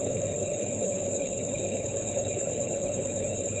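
Steady background hum with a continuous high-pitched whine running through it, unchanged throughout.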